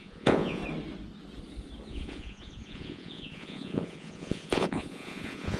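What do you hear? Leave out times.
A few sharp knocks and clacks.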